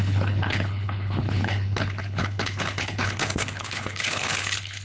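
Paper flour bag crinkling and crackling as flour is tipped and shaken out of it into a bowl: a dense run of irregular crackles that stops shortly before the end.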